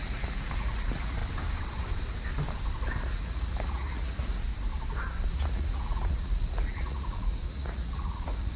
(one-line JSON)
{"title": "Tianmu, Shilin District - Cicadas and Frogs", "date": "2012-06-23 08:37:00", "description": "walking in the Hiking trails, Cicadas, Frogs, Sony PCM D50 + Soundman OKM II", "latitude": "25.13", "longitude": "121.54", "altitude": "180", "timezone": "Asia/Taipei"}